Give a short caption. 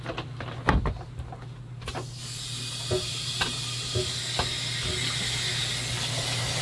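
A few knocks and clatter as a garden hose is handled at an RV toilet.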